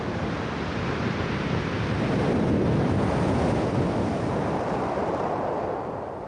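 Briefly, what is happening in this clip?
Sea waves breaking on a shingle beach.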